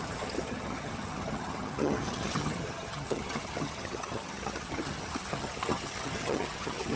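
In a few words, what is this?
horse hooves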